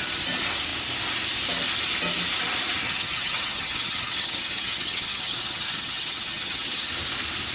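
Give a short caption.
Sliced sausage sizzling in a hot frying pan, a steady high hiss.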